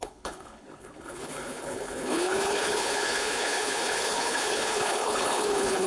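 Countertop blender pureeing coconut milk with lemongrass, ginger and lime leaves into a curry paste: two clicks near the start, then the motor climbs in speed over about two seconds and runs steadily at high speed with a steady whine.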